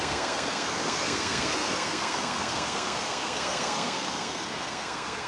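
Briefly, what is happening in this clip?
Small waves breaking and washing over the sandy shallows: a steady rush of surf that swells and eases.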